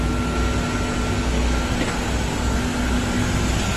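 Steady drone of running machinery: a constant hum and a thin high whine over a broad rush of noise and a low rumble.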